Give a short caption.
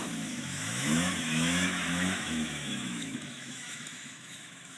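Jeep Wrangler YJ engine revving hard as its tyres churn through deep swamp mud and water.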